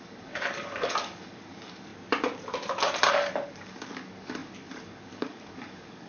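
Crumpled paper napkin crinkling in two bursts as a chihuahua puppy tugs and plays with it, followed by scattered light ticks of the puppy's claws on a wooden tabletop.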